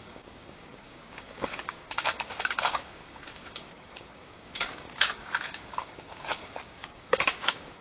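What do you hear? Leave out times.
Irregular light clicks, taps and scrapes of a frying pan and utensil being handled.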